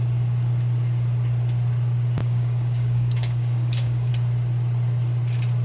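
A steady low hum, even throughout, with a few faint light ticks scattered through it.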